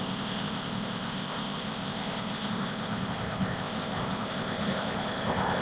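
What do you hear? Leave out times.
Heavy diesel engine of a crawler bulldozer running steadily while hitched to a logging truck.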